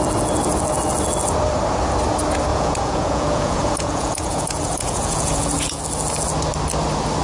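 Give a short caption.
A folding knife with a crossbar lock being opened and closed by hand: sharp, short metallic clicks as the blade snaps into place and the lock bar springs, more than a dozen at irregular intervals over steady outdoor background noise.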